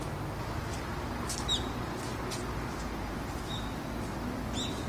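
Steady low outdoor hum of distant traffic, with a few short high chirps or squeaks scattered through it.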